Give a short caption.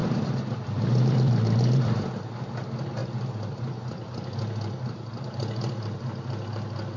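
Dodge 360 V8 engine of a 1971 Charger idling steadily, heard close to its exhaust muffler under the car.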